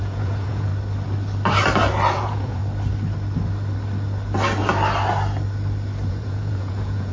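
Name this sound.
cooking pot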